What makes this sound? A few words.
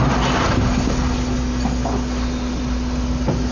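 truck crash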